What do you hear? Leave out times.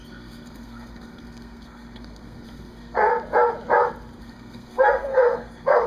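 Seven-week-old Chihuahua–miniature pinscher mix puppies yapping in play.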